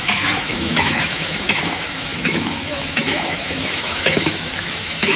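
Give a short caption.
Crayfish and dried chillies stir-frying in a large wok: a steady sizzle.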